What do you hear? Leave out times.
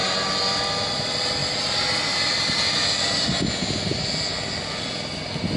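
Align T-Rex 450 electric RC helicopter in flight: the high whine of its electric motor and gears over the rotor's whir, the pitch shifting as it manoeuvres. It grows fainter as it climbs away.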